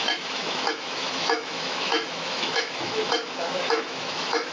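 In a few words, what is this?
spoon and pan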